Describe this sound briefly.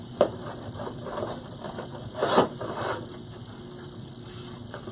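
Ribbon crinkling and rustling in the hands as the loops of a small bow are formed. There are scattered sharp crackles.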